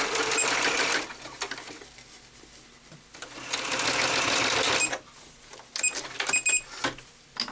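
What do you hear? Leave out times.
Computerized sewing machine stitching a folded-over hem in two runs.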